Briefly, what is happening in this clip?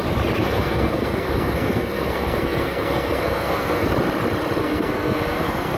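A vehicle driving along a street, its engine and road noise running steadily under gusty wind rumble on the microphone.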